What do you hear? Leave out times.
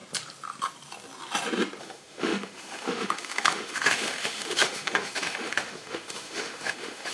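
Biting and crunching of a crumbly block of frozen sweet ice, with dense crackling as pieces are broken off and chewed.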